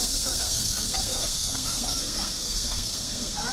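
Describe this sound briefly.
Outdoor ambience: a steady high-pitched hiss, with people talking faintly in the distance.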